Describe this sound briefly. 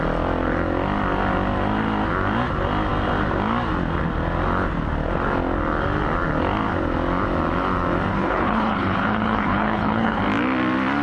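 Dirt bike engine running under riding load on a dirt trail, the revs rising and falling as the throttle changes.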